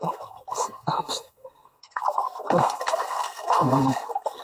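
Hooked amberjack splashing at the water's surface as it is hauled in on the line, in irregular bursts with a short lull about halfway and heavier splashing in the second half.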